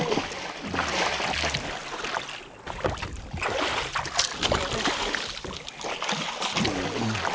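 A hooked muskie thrashing and splashing at the surface beside the boat: a run of irregular splashes over a steady wash of water noise.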